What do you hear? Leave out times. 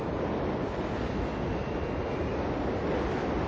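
Heavy surf surging and breaking against coastal rocks, a steady loud wash of sea, with wind buffeting the microphone.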